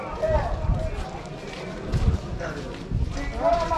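People's voices talking on a street, with irregular low thumps from walking with the camera.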